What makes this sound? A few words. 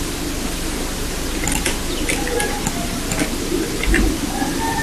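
mouse click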